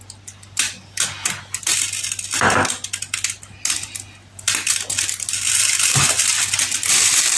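Light clicks and knocks as a nonstick frying pan is handled and oil is poured into it on the hob. From about five seconds in a steady hiss starts and grows louder: the oil beginning to sizzle as it heats in the pan.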